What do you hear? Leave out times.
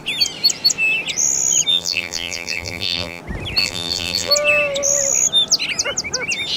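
Songbirds chirping and singing: many quick, high chirps and sweeping whistled notes.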